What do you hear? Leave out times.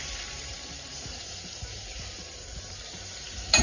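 Coconut-flour-battered crayfish deep-frying in hot oil, a steady sizzle.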